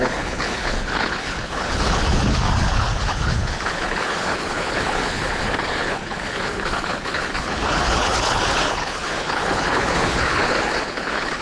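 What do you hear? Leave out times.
Skis sliding and scraping over snow, with wind rushing over the camera microphone; the noise swells and eases as the run goes on.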